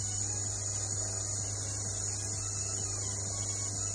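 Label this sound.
electrical hum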